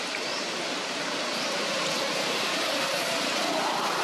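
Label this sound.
ambient noise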